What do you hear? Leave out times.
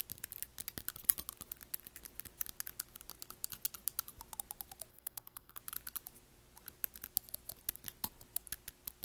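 Teeth biting and prying at an acrylic nail: dense, rapid clicks and scratches.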